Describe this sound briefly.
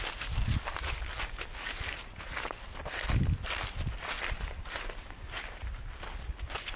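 Footsteps walking through dry grass and dead leaves at a steady pace, each step a short rustle.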